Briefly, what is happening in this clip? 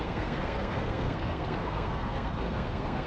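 Motorcycle cruising on a paved road: a steady, loud rush of wind and road noise with the engine running beneath it, heard from a microphone mounted on the bike.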